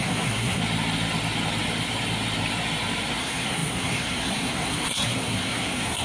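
Steady mechanical hum in the background. Two sharp clicks come about four and a half and five and a half seconds in, then a short low thump near the end as a bite of raw fruit is taken.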